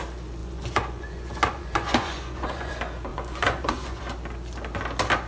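Hands pressing and patting a raw meatloaf mixture on a plastic plate: irregular soft squishes and taps, with a sharper click near the end.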